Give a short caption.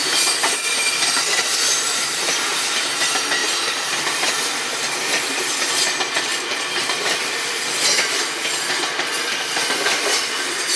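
A train running on the tracks: a steady rolling rumble with squealing wheels and the clack of wheels over rail joints.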